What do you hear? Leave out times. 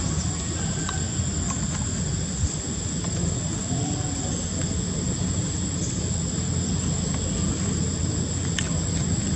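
Steady high-pitched drone of insects in the forest.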